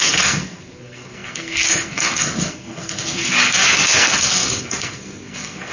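Puppies scrambling and playing with a shaken toy, a rustling, scuffling noise that comes in several bursts with quieter gaps between.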